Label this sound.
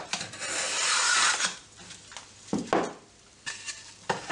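sanding block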